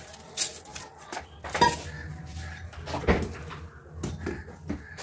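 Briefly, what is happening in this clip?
A few sharp knocks and clinks from a stainless steel bowl set on a stone counter and garlic bulbs dropped into it.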